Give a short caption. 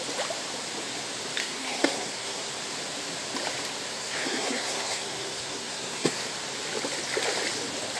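River water flowing steadily, a continuous rushing noise, with a few brief sharp sounds scattered over it.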